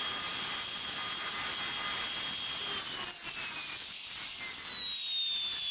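Blackburn Buccaneer's number two jet engine being blown over, turned by its starter without lighting, with a steady high whine. About three seconds in the whine starts to fall steadily in pitch as the engine winds down.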